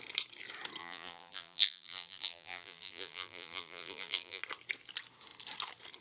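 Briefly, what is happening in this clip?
Close-miked eating of Cajun fries dipped in ketchup: chewing and biting with many irregular wet clicks from the mouth.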